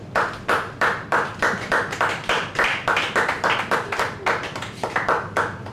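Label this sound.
clapping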